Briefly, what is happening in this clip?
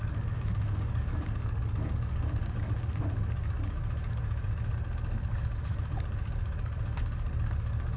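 The tow vehicle's engine runs with a steady low rumble, heard from the trailered boat behind it, with scattered light clicks and rattles.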